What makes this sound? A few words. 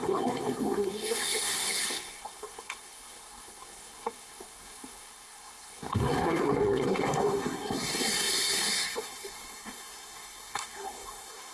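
water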